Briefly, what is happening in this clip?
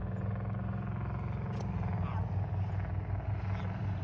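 A motor vehicle engine running steadily, a low hum that holds an even pitch, with brief bits of children's voices over it.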